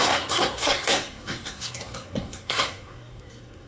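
Tarot cards handled and shuffled in the hands: a run of quick, irregular card flicks and rustles that stops about two and a half seconds in.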